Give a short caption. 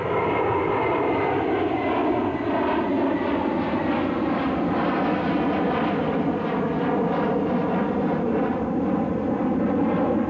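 English Electric Canberra's twin Rolls-Royce Avon turbojets in a flypast.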